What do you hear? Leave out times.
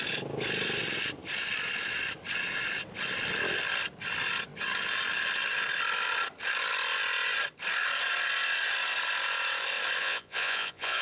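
Yupai 16.8 V cordless impact driver with a drill bit, boring through glazed ceramic tile. It runs loud and steady, with many brief stops along the way as the trigger is let off and squeezed again.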